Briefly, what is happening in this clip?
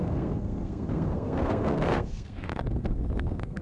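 Strong gusty wind buffeting the microphone, a loud rumbling rush that swells and dips throughout.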